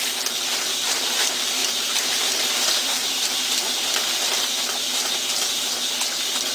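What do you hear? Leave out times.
Hefter ES 300 envelope sealer running: its motor hums steadily with scattered clicks as envelopes are set in the feeder.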